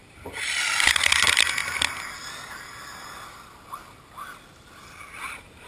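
Electric motor of an ECX Revenge 1/8-scale RC buggy whining as it rushes past close by, with a quick run of sharp knocks starting about half a second in as it lands and bounces off the snow. The whine then fades as the buggy drives off, with a few short bursts of throttle.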